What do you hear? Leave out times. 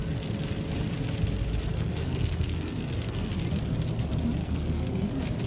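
Steady road noise inside a car driving on a wet highway in the rain: a low rumble of tyres and engine, with the hiss of spray and rain on the car.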